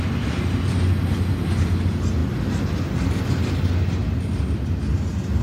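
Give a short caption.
Double-stack container train rolling past at close range.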